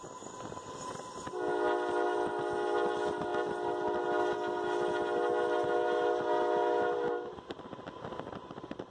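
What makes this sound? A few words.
train horn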